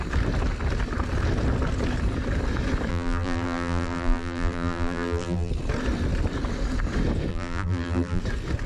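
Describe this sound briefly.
Mountain bike riding fast down a dirt downhill trail: tyres on dirt and rock and the bike rattling over bumps, with rushing air on the camera's microphone.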